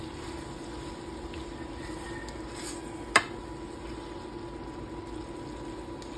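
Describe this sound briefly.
Pasta being tossed and stirred in a stainless steel skillet with metal tongs and a wooden spoon, with a handful of sharp clinks of utensil on pan over a steady low hum.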